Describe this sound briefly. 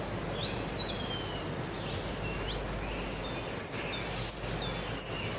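Forest ambience.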